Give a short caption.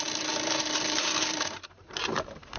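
Anchor chain rattling as it drops into a chain locker, in several loud spells broken by short stops, with a steady hum under the loud spells.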